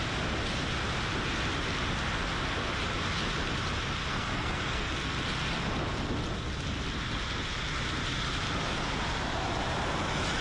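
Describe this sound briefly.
Wind rushing over a GoPro's microphone on a moving motorcycle, a steady, loud rumble mixed with road and engine noise.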